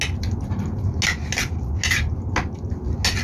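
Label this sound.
spoon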